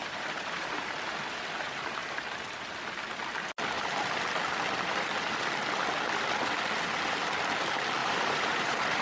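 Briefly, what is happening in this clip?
Steady rain falling.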